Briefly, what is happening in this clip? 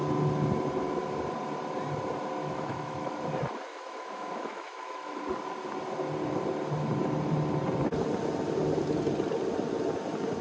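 Outboard motor running steadily at speed on a small open-sided river boat, a constant engine drone over the rush of water and wind.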